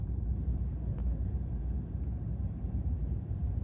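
Cabin noise inside an Embraer 195 airliner descending to land: a steady low rumble from its CF34 turbofan engines and the rushing air around the fuselage, heard from a window seat.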